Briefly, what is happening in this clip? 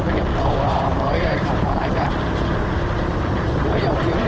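Honda scooter's small engine running steadily while it is ridden along a dirt track: an even, unbroken low drone.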